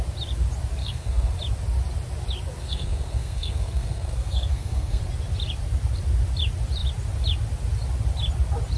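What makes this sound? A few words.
animal chirps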